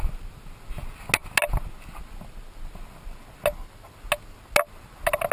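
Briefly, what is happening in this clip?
Sharp rustling clicks and scrapes of riding gloves being pulled on and handled close to a helmet-mounted camera, about eight separate strokes, some in quick pairs.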